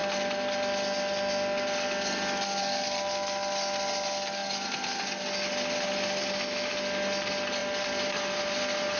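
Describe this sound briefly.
Electric aata chakki (flour mill and masala grinder) running steadily while grinding maize into daliya through its daliya mesh: a constant motor hum over grinding noise.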